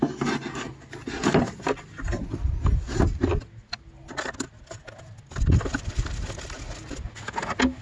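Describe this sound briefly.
Knocks, clicks and rubbing of a hard plastic air filter housing being handled and fitted back into an engine bay by gloved hands.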